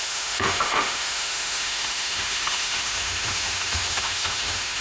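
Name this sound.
frying pan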